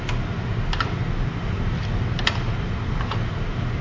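Light, irregular metallic clicks from the valve train of a 79cc Predator single-cylinder overhead-valve engine as its crankshaft is turned over slowly by hand, the rocker arms opening and closing the valves. The valve lash has just been set to about three thousandths of an inch.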